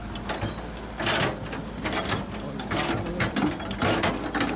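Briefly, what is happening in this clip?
Caterpillar crawler excavator digging: its diesel engine runs steadily under irregular metal clanks and knocks from the bucket and arm.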